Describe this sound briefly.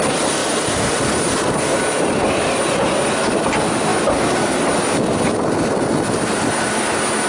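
Parked jet airliner running up close, a loud, steady jet rush and whine.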